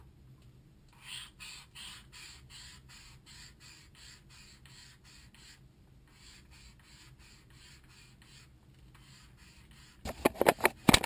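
Hand scraping strokes on a small gearbox part, about four a second, with a short pause midway. Near the end comes a quick run of loud, sharp knocks.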